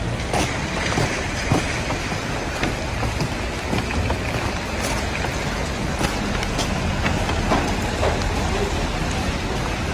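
Outdoor ambience on a wet, slushy street: a steady hiss of water and distant traffic, with scattered light clicks and drips.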